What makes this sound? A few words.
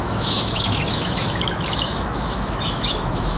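bird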